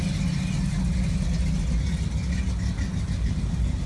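Hot rod engines running at low revs as the cars drive slowly past one after another: a steady, low engine sound.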